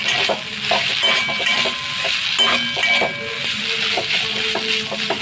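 Spatula stirring and scraping sliced pointed gourd in a hot pan of oil: a steady sizzle under repeated irregular clinks and scrapes of the spatula against the pan, some ringing briefly.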